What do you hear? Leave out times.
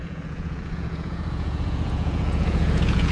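Honda Africa Twin adventure motorcycle approaching along the road.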